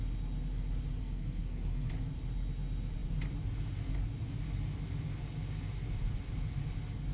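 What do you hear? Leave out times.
Diesel engine of a Hyster container handler running steadily, heard from inside its cab as a continuous low rumble.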